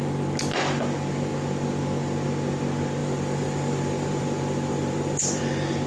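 A steady low electrical hum, with a few sharp knocks about half a second in as a drinking glass is set down on a hard surface, and one short high click near the end.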